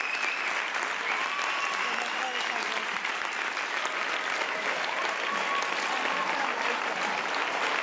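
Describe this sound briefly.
Audience applauding and cheering, with voices calling out over dense, steady clapping.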